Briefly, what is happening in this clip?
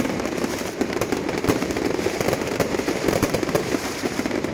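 Fireworks and firecrackers going off in a dense, continuous barrage of crackling pops.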